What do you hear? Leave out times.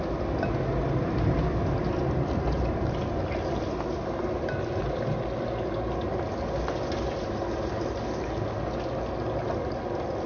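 Chicken wings deep-frying in a pot of hot oil: a steady bubbling sizzle, with a few faint clicks.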